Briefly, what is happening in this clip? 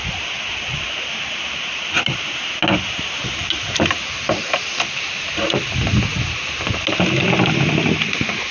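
Handling noise.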